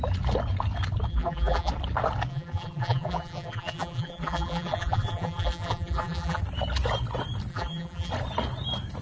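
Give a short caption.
Bare feet treading clothes in a plastic basin of soapy water: irregular sloshing and squelching strokes, with short high squeaks recurring throughout.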